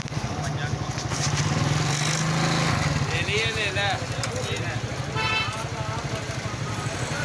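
A small motorcycle engine running close by with a steady low hum, a little louder for a moment about one and a half to two and a half seconds in, under background voices.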